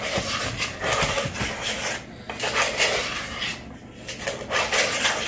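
Spatula stirring a dry flour mixture in a plastic mixing bowl, scraping against the bowl in repeated strokes with short pauses between.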